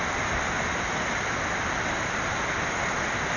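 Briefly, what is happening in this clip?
River water rushing over rocks and a concrete block in a strong current: a steady, even rush that holds throughout.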